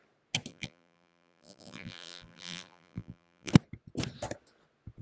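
Scattered computer mouse and keyboard clicks, irregular and fairly faint, with a soft brief rustle near the middle.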